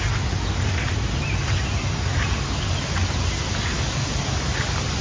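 Wind buffeting the microphone outdoors: a steady low rumble with a rustling hiss over it and a few faint short chirps now and then.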